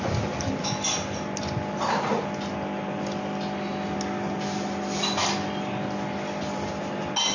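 Aquarium air pump driving a sponge filter, humming steadily. A few brief clinks and knocks come around two and a half and five and a half seconds in and again near the end.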